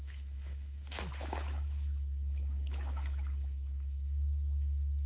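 Water splashing and sloshing as a man wading in a muddy stream handles and lifts a net, with one sharp splash about a second in, over a steady low rumble.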